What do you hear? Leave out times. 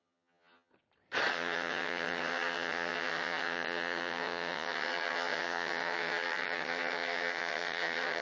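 A 4-inch handheld battery-powered mini chainsaw running as it cuts through a long pole for firewood, a steady high motor-and-chain whine. It runs in three long stretches and cuts off sharply between them.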